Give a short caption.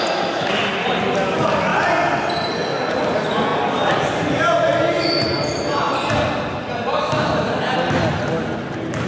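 Indoor basketball game in a large, echoing gym: the ball bouncing on the hardwood court, many short high sneaker squeaks, and players calling out indistinctly.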